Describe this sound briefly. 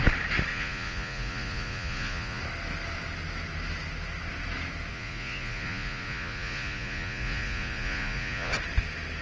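Nautitech Open 40 catamaran motorsailing into chop, its engine running at a steady 2500 rpm as a low even hum under splashing water.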